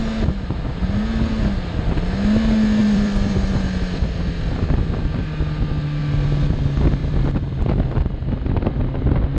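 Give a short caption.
Sport motorcycle engine heard from the rider's seat, with a steady rush of wind.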